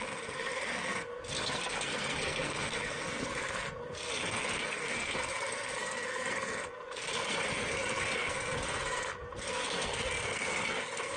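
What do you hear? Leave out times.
Wood lathe running with a steady motor hum while a hand-held turning tool cuts into a spinning wooden blank, a rough scraping hiss as shavings are thrown off.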